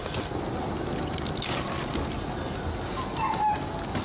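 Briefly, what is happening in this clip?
Chayote vines being handled: a few light clicks and rustles as the fruit is gripped and pulled on its stems.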